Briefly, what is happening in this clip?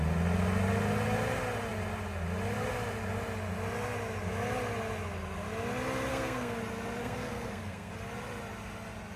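Willys flat-fender Jeep engine revving as the Jeep pulls away through deep snow.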